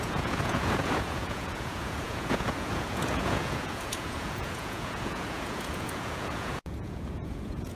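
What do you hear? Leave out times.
Metal climbing gear, carabiners and cams racked on a harness, clinking in scattered light clicks as a climber moves up a rock crack.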